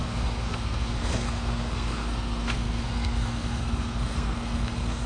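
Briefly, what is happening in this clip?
Steady outdoor background noise with a low rumble and a faint steady hum, broken by a few faint clicks.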